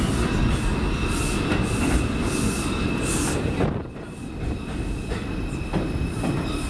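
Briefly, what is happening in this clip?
Bombardier R142 subway train pulling into the station and braking to a stop: loud rumble of steel wheels on the rails.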